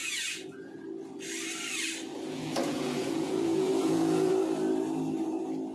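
Two short rasping scrapes, then a motor that runs for a few seconds, swelling and then fading.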